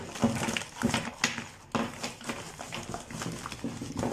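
A mailing envelope rustling and crinkling in short, irregular bursts as hands reach in and pull items out of it.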